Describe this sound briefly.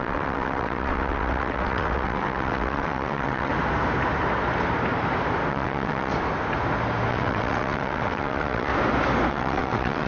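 Steady city road traffic, cars and buses passing along a busy street.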